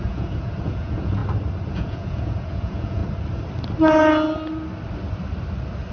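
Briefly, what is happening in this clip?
Electric commuter train running along the track, heard from inside the driver's cab: a steady low rumble with wheel clicks over the rail joints.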